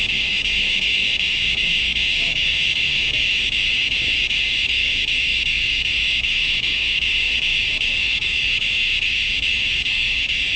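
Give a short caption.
Cicadas singing in the trees, a loud, steady, high-pitched buzzing chorus.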